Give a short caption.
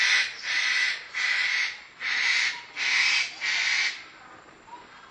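An animal calling.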